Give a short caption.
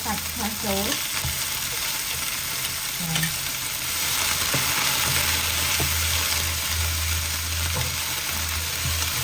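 Stir-fry sizzling in hot oil in a nonstick frying pan, turned with a nylon spatula that now and then taps and scrapes against the pan.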